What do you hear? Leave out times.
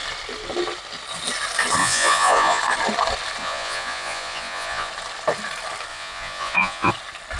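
Green chillies and sliced onions frying in hot ghee and oil in an aluminium pressure cooker.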